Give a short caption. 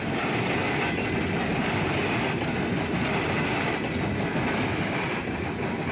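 Empty CSX coal cars of a freight train rolling past at close range: a steady rumble and rattle, with the wheels clacking over the track again and again.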